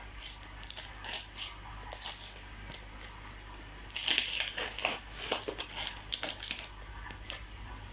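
A Panini sticker packet being torn open and handled, with stickers pulled out: faint, short crackling rustles, busiest from about four to seven seconds in.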